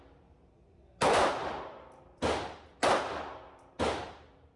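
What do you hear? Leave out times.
Shots from a Beretta Pico .380 ACP pistol in an indoor range, each a sharp crack with a long ringing echo.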